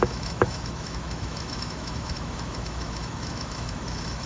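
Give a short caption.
Rain-O-Mat brass ball-drive full-circle sprinkler running: a steady hiss of water spray.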